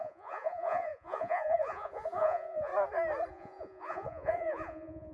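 A team of harnessed sled dogs barking and yelping in quick, overlapping calls, with one long, level howl held underneath from about halfway through.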